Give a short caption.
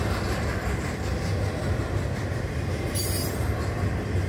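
Florida East Coast Railway freight train of intermodal container cars rolling past at speed through a grade crossing: a steady heavy rumble of wheels on rail.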